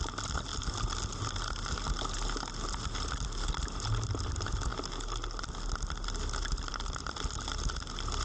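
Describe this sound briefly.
Heavy rain hitting the camera, a steady dense patter of drops over the low rumble of a car driving on wet streets.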